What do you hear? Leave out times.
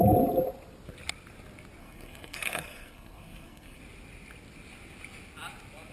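Muffled water noise and bubbling on a waterproof action-camera housing.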